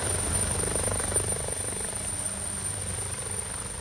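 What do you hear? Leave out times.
AgustaWestland AW139 helicopter's rotor and twin turbine engines. First the rotor beats as it hovers low to land.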